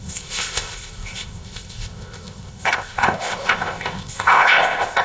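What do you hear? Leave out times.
A magnetic pick-up tool scraping and clinking against metal inside a steel pickup-truck frame rail as it fishes for a part that fell down inside.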